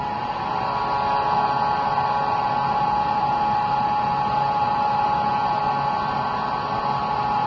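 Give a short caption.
Vibratory stress-relief vibrator, an electric motor with eccentric weights clamped to a large welded steel structure, running with a steady electric hum and several high steady tones.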